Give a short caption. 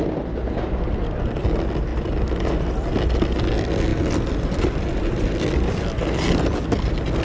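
City street traffic noise with a steady low rumble of wind and road noise on the microphone of a moving rider.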